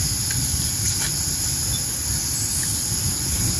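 Steady high-pitched insect drone over a low rumble, with a few faint ticks.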